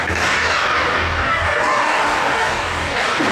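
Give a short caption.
Ice hockey play in an echoing rink: skates scraping the ice, with sharp knocks of sticks and puck against the boards a few times and occasional shouts from players.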